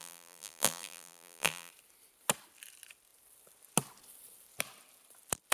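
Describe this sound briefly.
Hults Bruk Aneby forest axe chopping into the trunk of a thin standing tree.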